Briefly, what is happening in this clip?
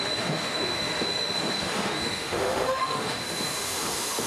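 Railroad passenger coaches rolling slowly along a curve. Their steel wheels click over the rail joints.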